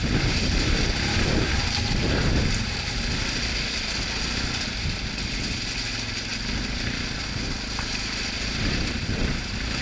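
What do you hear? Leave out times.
Four-wheeler (ATV) engine running under way, mixed with tyre noise on gravel and wind noise, its loudness rising and falling a little with the throttle.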